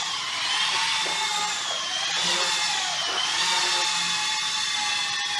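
Modster BO-105 RC scale helicopter in flight: a steady high whine from its electric motor and rotors. The pitch wavers, dipping and recovering a couple of times near the middle as the throttle changes during manoeuvring.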